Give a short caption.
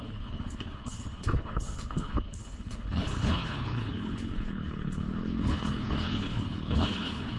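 ATV engines running on a gravel track.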